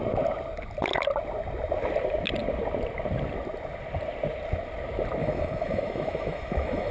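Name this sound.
water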